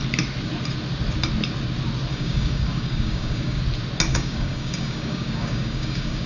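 Metal fork clinking and scraping against a ceramic plate while eating pasta: a few light, separate clinks, the loudest about four seconds in, over a steady low hum.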